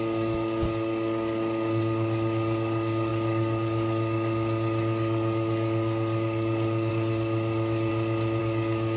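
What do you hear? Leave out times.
Melasty electric milking machine's vacuum pump running with a steady hum while it draws milk from the cow through the teat cups and tubes into its stainless steel bucket.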